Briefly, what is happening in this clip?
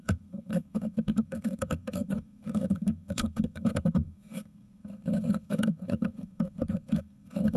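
Metal dental hook scraping and clicking against a Blue Yeti microphone's metal grille, picking out crushed meringue: rapid, irregular scratching and ticking close to the mic, in bursts with a few short pauses.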